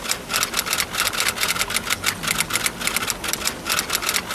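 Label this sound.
typing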